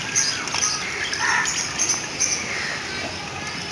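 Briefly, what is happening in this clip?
Birds chirping and calling in the background, short scattered calls throughout.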